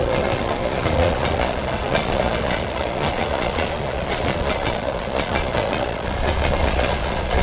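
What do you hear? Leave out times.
Railway train running along the track.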